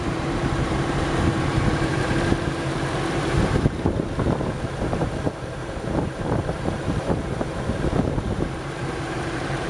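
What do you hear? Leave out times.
2013 Ford Mustang Boss 302's 5.0-litre V8 idling steadily with the hood open.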